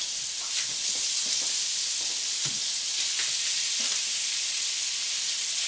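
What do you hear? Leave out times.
Raw ground beef sizzling as it is crumbled by hand into hot melted butter in a skillet.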